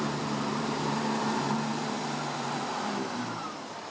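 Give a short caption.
Diesel trains in a station.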